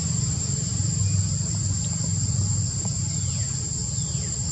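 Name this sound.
insects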